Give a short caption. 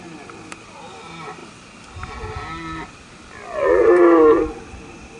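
Red deer stag roaring.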